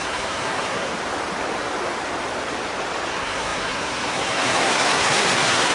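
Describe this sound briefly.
Sea surf on a sandy beach: a steady hiss of waves washing in, with three waves breaking more loudly.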